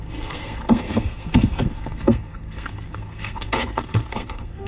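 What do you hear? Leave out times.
Sharp knocks and slaps as a freshly caught fish is put into a styrofoam box, thudding against the foam among the other fish.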